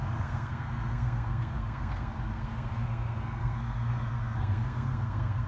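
Fox-body Ford Mustang's engine idling with a steady, low-pitched sound as the car creeps forward.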